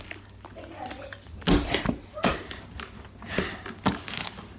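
Large glossy white slime, with lotion, water and baby oil mixed in, being squeezed, stretched and poked by hand. It gives wet squelches and sharp little pops, the two loudest pops close together a little before and just after the middle.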